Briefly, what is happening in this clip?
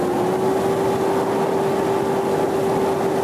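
Electric motor and propeller of a Dynam Hawksky RC plane in flight, heard from on board.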